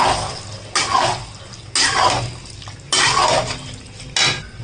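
Metal spatula stirring and scraping pasta in a thick cream-and-cheese sauce around a metal kadhai, in five strokes about a second apart, each sliding down in pitch.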